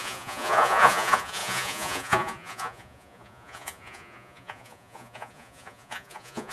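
Handling of a power cord and power-supply brick: rustling for the first couple of seconds, a sharp click a little after, then scattered light clicks and taps as the mains cord's plug is pushed into the brick.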